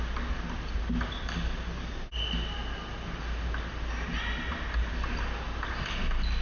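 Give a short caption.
Table tennis ball clicking off paddles and the table in quick, irregular back-and-forth rallies, over a steady low hum.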